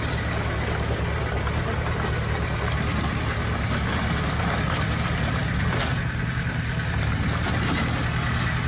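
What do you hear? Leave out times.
Heavy diesel engine running steadily. Late on the sound breaks off briefly.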